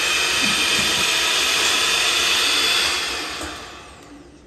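Sunbeam stand mixer's electric motor whirring steadily with its beaters turning in thick chocolate cake batter, then winding down and going quiet about three to four seconds in.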